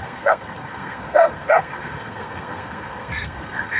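Short, sharp animal calls: three loud ones about half a second, a second and a half and nearly two seconds in, then two fainter ones near the end, over a faint steady wash of surf.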